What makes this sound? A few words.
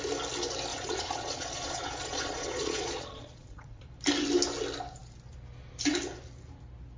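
toilet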